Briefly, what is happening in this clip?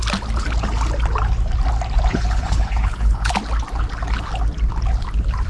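Water trickling and splashing in irregular bursts, over a steady low rumble.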